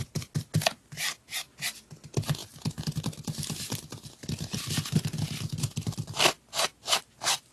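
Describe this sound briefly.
Fingertips tapping and scratching on a sheet of white foam sponge.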